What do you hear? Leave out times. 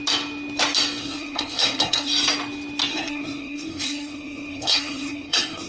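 Mustard seeds and curry leaves spluttering in hot ghee on an iron tawa: irregular sharp pops and crackles, scattered and uneven.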